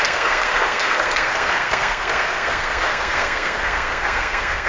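Crowd applauding and cheering, a dense wash of clapping that eases slightly toward the end: celebration of the Falcon 9's first-stage separation.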